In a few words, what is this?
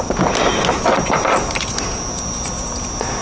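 wire connector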